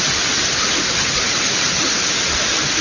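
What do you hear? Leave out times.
Steady rushing roar of a high single-drop waterfall and the stream tumbling over the rocks below, an unbroken wash of water noise with a faint low rumble.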